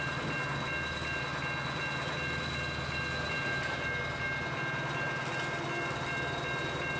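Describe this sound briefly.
Heavy diesel machinery running steadily: a constant low engine hum with several steady high-pitched whining tones over it.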